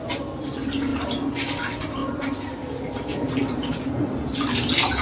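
Water sloshing and splashing in a plastic bowl as leafy greens are washed by hand, in irregular small splashes with a louder splash near the end.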